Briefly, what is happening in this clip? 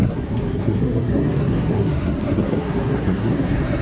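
Wind buffeting the camera microphone over the rush of water, a loud, dull rumble that cuts off and restarts abruptly several times as the clips change.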